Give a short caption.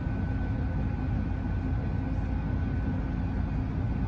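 Cabin noise on board a Volvo B5TL double-decker bus cruising at a steady speed: the four-cylinder diesel's drone and tyre and road roar, with a steady high whine running through it.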